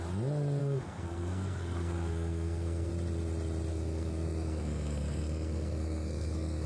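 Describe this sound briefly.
Ferrari F355 V8 engine idling, blipped a few times in quick pairs.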